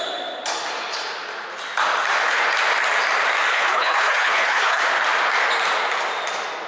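Applause echoing in a large sports hall. It starts suddenly about one and a half seconds in, holds steady, and fades near the end, after a brief ringing tone at the start.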